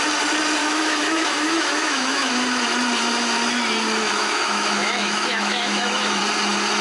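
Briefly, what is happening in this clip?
High-powered countertop blender running at full speed, pureeing leafy greens with oat milk.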